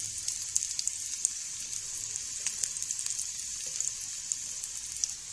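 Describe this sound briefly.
Mustard oil sizzling in a kadai with green chillies and just-added coriander frying in it: a steady high hiss dotted with many small crackles and pops.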